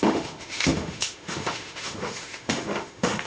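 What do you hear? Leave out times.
Hard workshop items being rummaged through and knocked together.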